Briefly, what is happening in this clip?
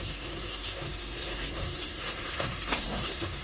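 Food sizzling in a frying pan, a steady crackling hiss.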